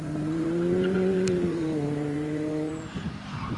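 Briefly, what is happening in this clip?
Peugeot 106 XSi's four-cylinder petrol engine driven hard, the revs climbing and falling again and again as it works through a course of tight turns.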